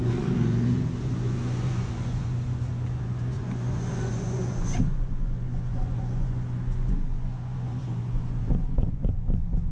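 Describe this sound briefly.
A steady, loud low hum runs throughout. Over it come faint scratchy rubbing sounds of a tissue wiping the laptop's board with alcohol.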